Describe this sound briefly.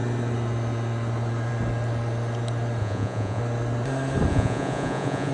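Aprilia SR50 scooter's small two-stroke engine under load on an uphill climb.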